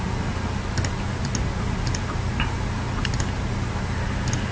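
Computer mouse clicking faintly, about half a dozen clicks, several in quick pairs, as edges are selected on screen. A faint steady low hum lies under them.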